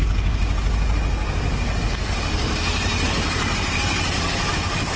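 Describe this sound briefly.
Vintage Mercedes-Benz sedan's engine idling steadily through its twin exhaust, running again after sitting unstarted for seven years.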